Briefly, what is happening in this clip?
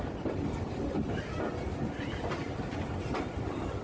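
Moving passenger train heard from an open coach doorway: a steady rumble of wheels and running gear, with irregular sharp clanks as the wheels pass over rail joints.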